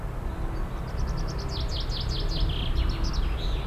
unna, breitenbach areal, at the railway tracks
eight o'clock in the morning of a sunny spring day, the church bells of the town in the distance - trains passing by - announcements of the near station in the distance
soundmap nrw - social ambiences and topographic field recordings